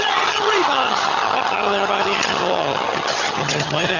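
Ice hockey game sound: arena crowd voices with repeated sharp clicks and knocks of sticks and puck on the ice.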